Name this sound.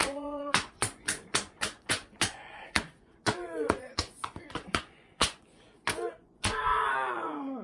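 slaps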